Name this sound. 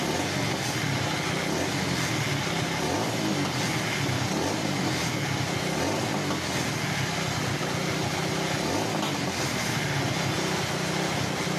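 ATV engine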